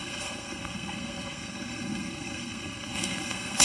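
A single sharp, loud rifle shot near the end, over faint steady background hiss.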